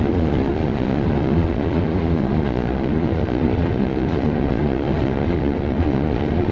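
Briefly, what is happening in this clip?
A long rake of short-wheelbase steel mineral wagons ('windcutters') rolling past close by, a steady clatter of wheels on the rails.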